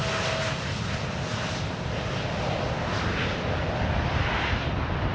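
Boeing 747-8 freighter's four GEnx turbofans at takeoff power during the takeoff roll and lift-off, a steady jet noise with a deep rumble underneath. Its upper hiss thins out toward the end as the jet passes and climbs away.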